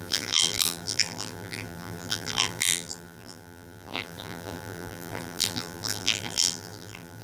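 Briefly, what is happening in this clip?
Bubble gum chewing.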